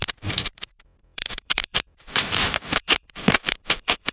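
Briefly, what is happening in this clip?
Paper crackling and rustling under the fingers as folded paper petals are handled and pressed together.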